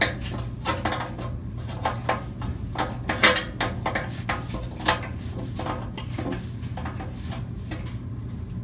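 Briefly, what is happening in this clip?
Irregular metallic clinks, taps and knocks of hands and an open-end wrench on the sheet-metal furnace blower housing and its bearing bracket as the bracket bolts are worked. A steady low hum runs underneath.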